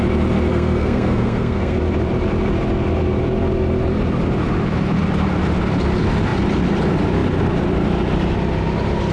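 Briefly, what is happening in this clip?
Go-kart engine heard from the driver's seat while lapping, its pitch rising and falling with acceleration and braking through the corners.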